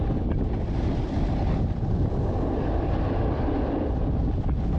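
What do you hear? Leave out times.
Wind buffeting an action camera's microphone at speed, mixed with edges scraping and sliding over groomed snow during a downhill run: a loud, steady rush with brief swells of hiss.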